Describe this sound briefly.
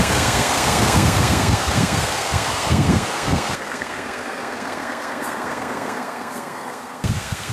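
Steady rush of muddy floodwater surging over rocks.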